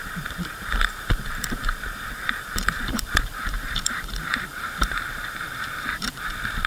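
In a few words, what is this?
fishing rig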